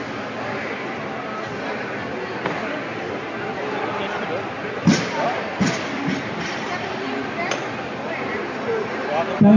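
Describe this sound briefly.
Bumper plates and barbell collars clanking and knocking as loaders change the weight on a competition barbell: a few sharp knocks.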